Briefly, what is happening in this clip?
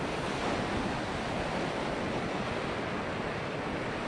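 Loud, steady rush of airflow over the microphone of an action camera riding on the nose of a moulded slope-soaring glider in flight, swelling a little now and then.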